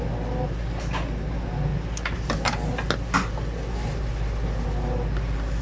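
A handful of short, sharp clicks as insulated spade connectors and a plastic connector block are worked off a washing machine's water inlet valve terminals, most of them between about one and three and a half seconds in, over a steady low hum.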